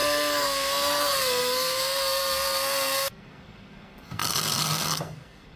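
Angle grinder cutting steel plate with a steady high whine, its pitch dropping slightly as the disc bites, then stopping abruptly about three seconds in. About a second later comes a brief burst of welding crackle lasting under a second.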